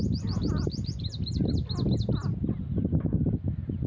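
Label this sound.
bird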